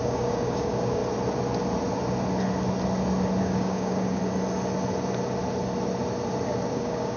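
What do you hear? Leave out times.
Steady cabin noise of a Bombardier CRJ-700 regional jet taxiing, its rear-mounted CF34 turbofans at idle along with the cabin air system: an even hum with a few held tones that stays level throughout.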